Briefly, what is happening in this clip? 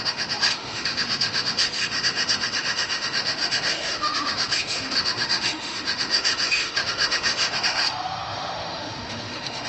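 Small needle file rasping quickly back and forth on the point and barb of a steel fishing hook. The strokes come in three long runs with short pauses between.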